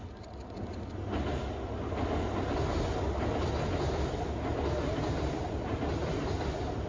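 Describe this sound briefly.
Kintetsu 50000 series Shimakaze express train passing over a steel railway bridge.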